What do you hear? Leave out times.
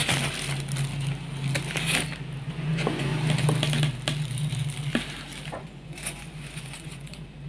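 Metal spoon scraping through rice and fried chicken in a plastic-lined foam takeaway box, with the plastic lining crinkling in irregular bursts.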